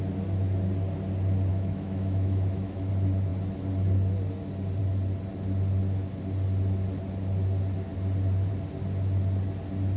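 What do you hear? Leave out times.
Curtiss C-46's twin Pratt & Whitney R-2800 radial engines running at low power.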